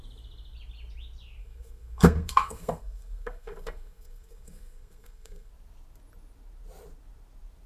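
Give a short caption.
Pedal-triggered battery spot welder firing through copper electrode pens onto a metal strip on 18650 cells.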